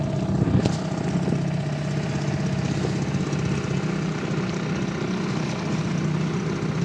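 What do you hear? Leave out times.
Outboard motor of an inflatable PVC boat running steadily under way.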